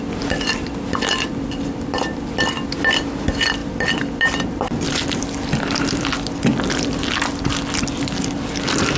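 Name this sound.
eating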